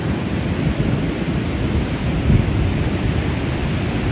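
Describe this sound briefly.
Ocean surf breaking and washing up the beach in a steady rush.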